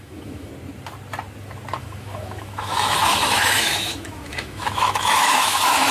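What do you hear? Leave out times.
Toy marbles and small toy vehicles rolling and clacking along a wooden marble-run track, with scattered sharp clicks.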